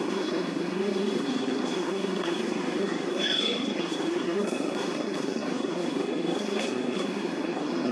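Two short high squeaks from a young long-tailed macaque, one about three seconds in and one near the end, over a steady low hum.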